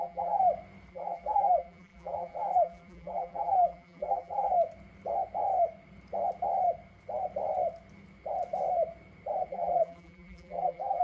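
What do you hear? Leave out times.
Caged spotted dove cooing.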